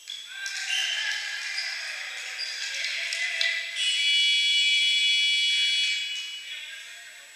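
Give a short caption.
Voices shouting.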